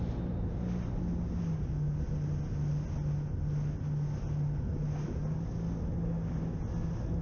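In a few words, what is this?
jet ski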